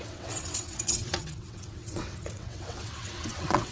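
Small plastic spoon scraping and clicking against a plastic spice box as spice powder is scooped out and spooned onto fish. The clicks are light and scattered, with the sharpest near the end.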